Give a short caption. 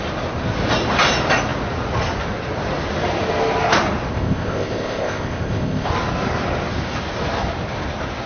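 Covered hopper cars of a loaded grain train rolling past: a steady rumble of steel wheels on rail, with a few sharp clicks and clanks from the wheels and couplings.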